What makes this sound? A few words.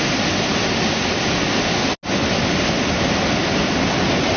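waterfall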